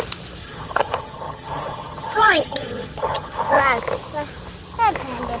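German Shepherd puppy crying out during rough play-biting: three short, high cries that fall in pitch, about a second and a half apart, after a couple of sharp clicks about half a second in.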